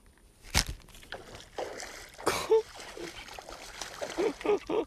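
Baitcasting reel being cranked while a hooked bass is fought from a kayak, with a sharp knock about a second in and a splashy burst near the middle. A quick run of short, low pitched squeaks or grunts comes near the end.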